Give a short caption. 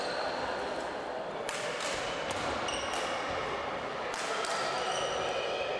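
Echoing background chatter of players and onlookers in a large sports hall, with sharp clicks of badminton rackets striking the shuttlecock at irregular intervals during a doubles rally.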